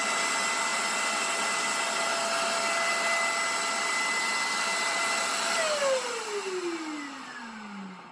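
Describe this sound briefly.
Hoover FH11400 Spotless portable carpet cleaner's suction motor switching on and spinning up to a steady whine with a rushing hiss while it runs its self-cleaning cycle, drawing clean water through the hose into the dirty-water tank.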